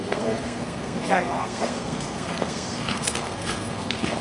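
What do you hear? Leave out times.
Hoofbeats of a horse cantering on the soft dirt footing of an indoor arena, with background voices.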